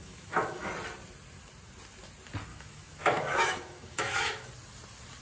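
Metal spatula scraping and chopping across a Blackstone griddle's steel cooktop as seasoned beef is mixed, three louder scrapes over a steady sizzle of the meat and vegetables frying.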